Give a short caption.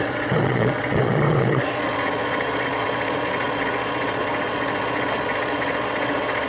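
Proxxon FF 230 mini milling machine running steadily with a spotting drill in the spindle, louder for two short spells as the drill cuts into the steel.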